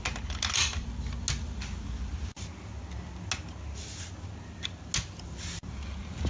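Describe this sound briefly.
Lego Technic plastic parts clicking and rattling as the model car is handled and its hard-top roof is lifted off. Scattered sharp clicks.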